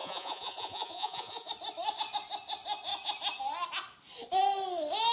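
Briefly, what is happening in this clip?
A baby laughing hard in long runs of rapid, high-pitched belly laughs with short breaks.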